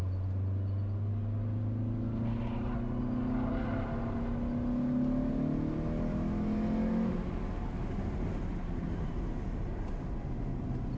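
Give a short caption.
Renault Clio 182's 2.0-litre four-cylinder engine heard from inside the cabin under hard acceleration on track. Its note climbs in pitch several times and drops back between climbs, over road and wind noise.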